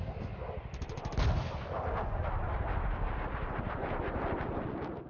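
Automatic gunfire: a rapid, unbroken string of shots with a heavier boom about a second in.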